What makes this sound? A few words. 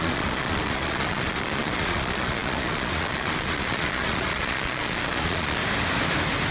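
wind and rain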